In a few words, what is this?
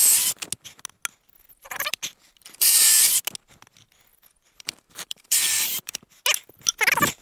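cordless drill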